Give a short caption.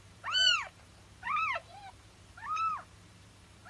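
Newborn kittens mewing.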